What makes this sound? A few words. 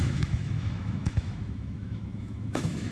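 fireworks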